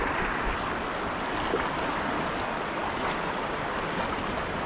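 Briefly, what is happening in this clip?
Steady rush of a large river's flowing water, an even noise without pauses, with a few short low thumps.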